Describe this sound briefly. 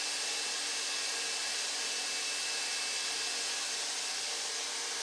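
Hand-held hair dryer blowing steadily at a constant level.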